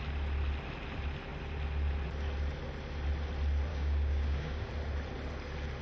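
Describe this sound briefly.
Small motorboat's engine running steadily while cruising, with wind gusting on the microphone.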